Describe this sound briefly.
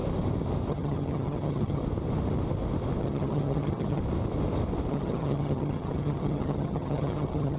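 Steady wind rush over a car's exterior-mounted camera at high track speed, blended with the car's road roar into one loud, even rumble.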